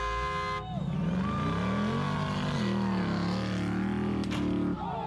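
A brief steady horn note, then a wrecker truck's engine revving up and labouring under load as it drags a pickup through sand on a tow strap. The engine drops off about five seconds in.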